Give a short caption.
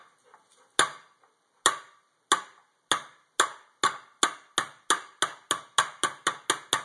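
About twenty sharp, ringing knocks of an upturned metal food can against a plate.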